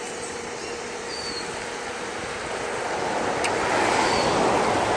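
Road traffic noise: a vehicle passing nearby, a steady whoosh that swells and grows louder through the second half. A couple of faint bird chirps sound over it.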